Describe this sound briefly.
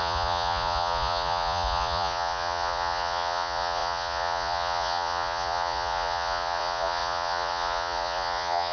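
Flowing water running steadily: an even, continuous rush of a stream or cascade, with a few faint ticks.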